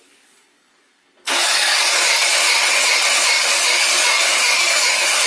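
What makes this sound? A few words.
starter motor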